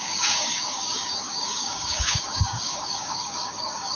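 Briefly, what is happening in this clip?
Whiteboard eraser being scrubbed back and forth across a whiteboard, a steady rubbing sound.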